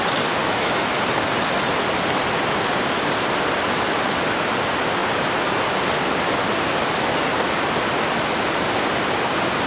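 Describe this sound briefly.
Steady outdoor background hiss.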